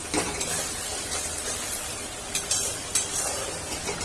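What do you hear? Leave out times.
Spice masala frying in hot oil in a metal kadai, sizzling steadily.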